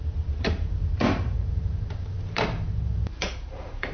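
Hard plastic knocks as the upper section of a Litter Champ litter-disposal pail is fitted down onto its base: four sharp knocks, the loudest about a second in, over a low steady hum.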